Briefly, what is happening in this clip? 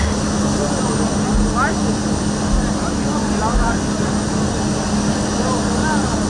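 Fire apparatus engines running steadily at the fireground, a constant hum over a wash of noise, with faint, indistinct voices in the background.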